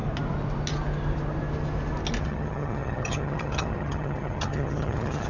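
A few short, sharp metallic clicks of small sailing-winch parts being handled and fitted, spaced irregularly over a steady low background hum.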